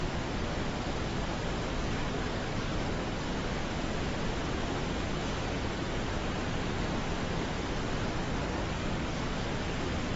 August 10th 2022, Uiam Dam after heavy rains